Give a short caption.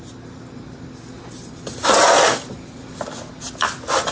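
Scraping and rubbing of a clay-modelling tool and hands on a clay coil pot and its board.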